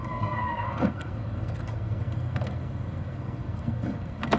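Steady low mechanical hum, like a vehicle engine running nearby, with a few sharp clicks: one at about a second, another later, and a quick cluster near the end. A brief whistling tone sounds in the first second.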